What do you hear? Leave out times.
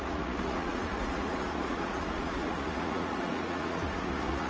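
Steady, even background noise with no distinct events.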